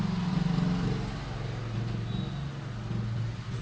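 A steady low engine-like hum, fading slightly toward the end.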